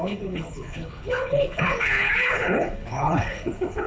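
A person's voice, soft at first, then a high, wavering vocal sound about two seconds in and a short falling one later.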